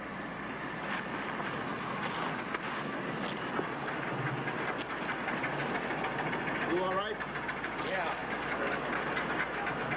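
Indistinct voices over a steady, dense background noise, with a few short rising and falling vocal sounds about halfway through.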